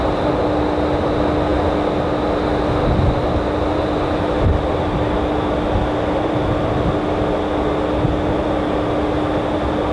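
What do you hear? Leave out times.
Ripcord by iFly vertical wind tunnel running: a loud, steady rush of air with a constant low fan hum and a thin high whine.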